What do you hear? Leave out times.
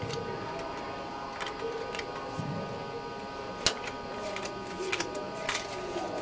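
Trading cards and foil pack wrappers being handled and opened by hand: scattered small clicks and rustles.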